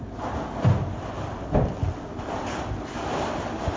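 Rustling of a plastic bag being handled and opened, with a few soft knocks.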